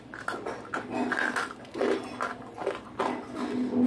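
Crunching and chewing of a dry, chalky lump of edible clay, a quick irregular run of sharp crunches that starts about half a second in.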